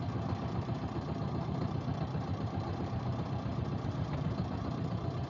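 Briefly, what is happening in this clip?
Small fishing boat's engine running steadily at low speed, an even hum with no change in pitch, as the boat moves slowly while its gillnet is set.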